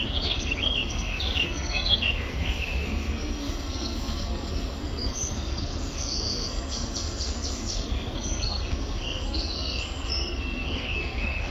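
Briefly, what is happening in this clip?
Small birds chirping and singing, many short high calls and trills one after another, over a steady low background rumble.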